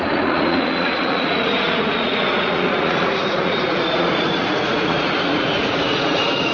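Kawasaki C-1 twin-turbofan military transports flying over in formation: a steady jet rush with a high whine that slowly falls in pitch.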